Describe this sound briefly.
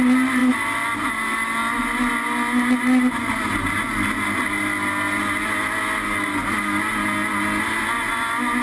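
Peugeot 306 Maxi Kit-Car's naturally aspirated 2.0-litre four-cylinder racing engine with individual throttle bodies, heard from inside the cabin, revving hard again and again: its pitch climbs high and drops back at each gear change, with louder peaks several times.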